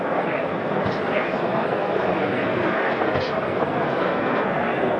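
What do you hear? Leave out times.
Boxing arena crowd: a loud, steady din of many voices, with individual shouts rising out of it now and then.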